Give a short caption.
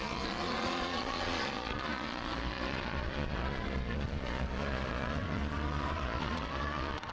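Several racing sidecar outfits' engines revving hard as a pack goes round the circuit, with many overlapping engine notes rising and falling as the machines change gear and pass.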